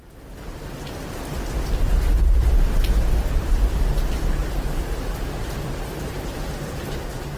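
Steady rain falling, fading in at the start, with a deep low rumble that swells to its loudest about one and a half to two and a half seconds in and then settles, the rain tapering off near the end.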